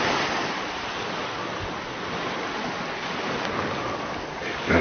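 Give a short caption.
Steady wash of surf on a sandy beach, swelling slightly at times.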